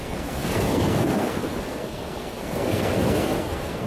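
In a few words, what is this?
waves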